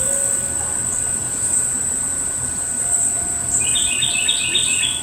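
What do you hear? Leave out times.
Garden ambience: a steady high-pitched insect drone.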